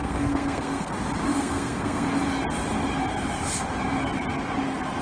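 Transperth B-series electric train passing close by on the rails: a steady run of wheel-on-rail noise with an even hum from its electric drive.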